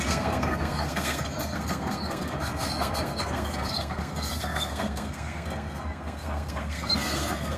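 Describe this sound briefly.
John Deere 450D LC hydraulic excavator travelling on its 36-inch steel triple-grouser tracks. Its diesel engine runs steadily under a continuous clatter of clanks from the track chains and rollers.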